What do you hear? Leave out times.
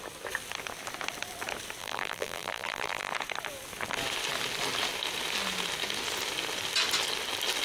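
Scallops in their shells sizzling and bubbling over a high-heat camping burner, with a steady hiss and many small crackles and pops.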